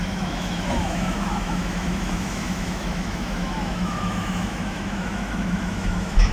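Steady low hum of an urban street with faint, distant shouts of children playing in the snow. One short, loud thump comes near the end.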